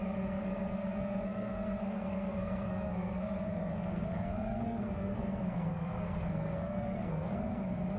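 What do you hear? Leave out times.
Electric motors and propellers of a five-inch FPV quadcopter (DYS 2306 2500kv brushless motors, Ethix S3 props), heard from on board, running with a steady whine.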